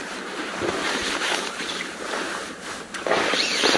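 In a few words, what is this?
zipper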